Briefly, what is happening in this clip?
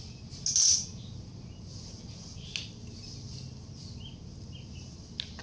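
Small metal nail clippers snapping shut on a monkey's fingernails.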